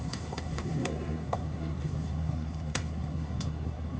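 Egg sizzling in an iron frying pan over a gas burner while wooden chopsticks stir it, clicking and scraping against the pan, over a steady low hum. A sharper knock comes about three seconds in.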